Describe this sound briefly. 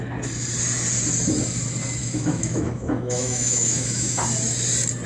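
Fidget spinner spinning in the hand with a faint, high whir that comes and goes in stretches, and a few light clicks as it is handled.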